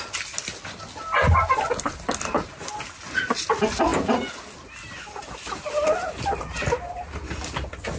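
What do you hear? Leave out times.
Domestic chickens clucking in short, scattered calls.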